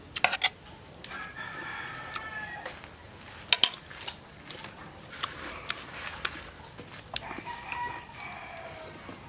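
A rooster crowing twice, each crow about two seconds long, with a few sharp clicks between the crows.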